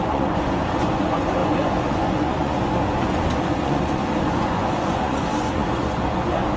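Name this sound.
traffic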